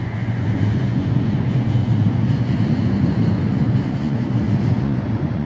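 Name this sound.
vehicle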